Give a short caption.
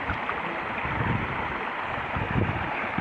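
Small stream running over rocks: a steady rush of water.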